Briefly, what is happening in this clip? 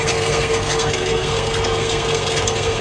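Homemade lathe running steadily as its cutting tool faces the crown of an aluminium motorcycle piston: a constant motor hum and tone with a fast, light ticking from the cut. The piston seems to be clamped too loosely and wobbling in the chuck.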